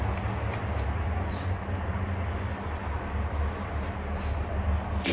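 Pressure flaking a Flint Ridge flint point: the flaker's tip scrapes and ticks faintly on the stone's edge, then one sharp snap near the end as a flake pops off.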